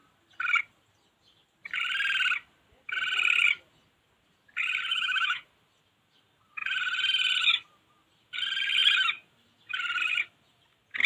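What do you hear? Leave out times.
Civet calls played back as a hunting lure.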